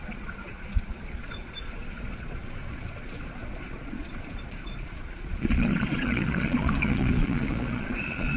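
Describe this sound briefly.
Scuba regulator breathing heard underwater: hissing inhalations through the demand valve and louder bubbling exhalations, about two full breaths over a steady watery hiss.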